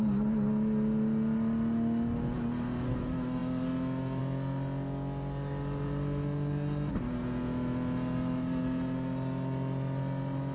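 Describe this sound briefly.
Race car's V6 engine heard from inside the cockpit, pulling hard through the gears.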